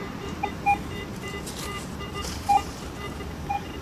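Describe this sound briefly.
Metal detector sounding short, irregular beeps as it is run over the dug hole, picking up a metal target still in the ground.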